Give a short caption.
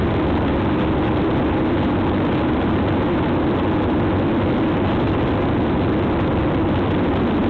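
A vehicle cruising at steady highway speed, heard on board: the engine runs at an even pitch under a loud, constant rush of wind and road noise.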